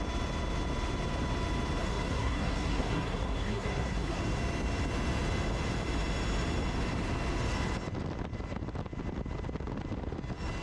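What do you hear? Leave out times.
Loud, steady cabin noise of a UH-60 Black Hawk helicopter in flight: the rotor and twin turboshaft engines drone.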